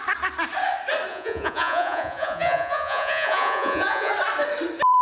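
Several people laughing and chuckling with bits of chatter. Near the end this gives way to a loud steady beep tone.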